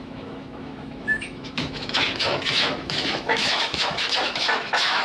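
A small puppy whimpering and making play-attack noises, with a burst of close scuffling and rubbing from about one and a half seconds in as it jumps at the phone.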